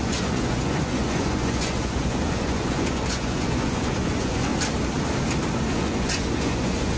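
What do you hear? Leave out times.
Combine harvester running while cutting crop, its engine and header machinery making a loud, steady drone without a break, with scattered sharp ticks over it.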